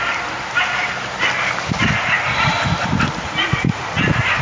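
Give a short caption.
Puppies yipping and giving short barks at intervals while playing in a group, some calls sliding quickly in pitch.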